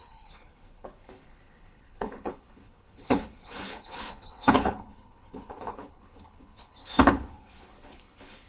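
Cordless drill running in short bursts into a walnut border strip, with several sharp wooden knocks, three of them loud, as the boards and drill are handled.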